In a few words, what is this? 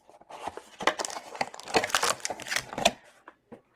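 card box wrapping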